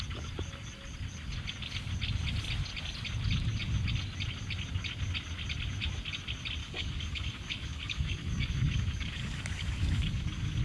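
Insects, crickets or katydids, calling in a steady, rapid pulsing rhythm of about five pulses a second, pausing briefly near the end and then starting again, over a low rumble of wind.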